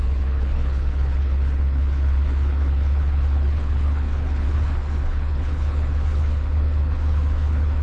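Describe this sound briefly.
Converted bus motorhome on the move, its engine and road noise a steady low rumble heard from inside the bus.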